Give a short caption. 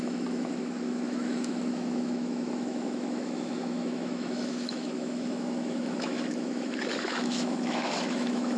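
A steady low engine hum runs without a break.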